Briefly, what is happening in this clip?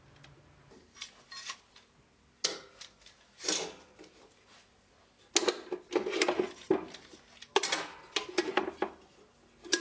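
Irregular scraping strokes of a hand tool on a clamped wooden sword-handle block, coming in short runs.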